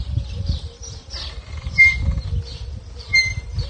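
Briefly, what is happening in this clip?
Mobility scooter rolling down over block paving with a low rumble.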